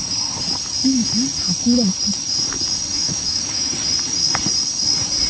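Insects chirping in a steady, high, evenly pulsing trill.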